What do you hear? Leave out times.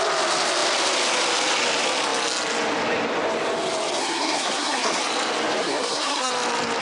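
A pack of NASCAR Xfinity Series stock cars passing at full racing speed, many V8 engines at once, their pitch sliding down as the cars go by. The sound swells in two long waves.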